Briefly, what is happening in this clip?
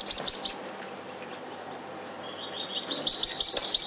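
Madagascar pochard duckling peeping.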